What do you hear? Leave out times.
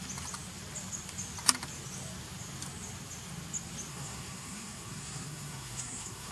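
Outdoor ambience.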